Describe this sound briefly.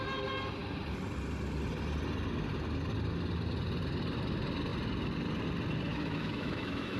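Heavy diesel trucks passing on a city road, engines running over steady tyre and traffic noise.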